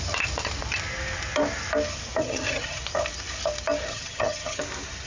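Chopped garlic sizzling in hot oil in a nonstick kadhai, stirred with a wooden spatula that knocks against the pan in a string of short, irregular clicks.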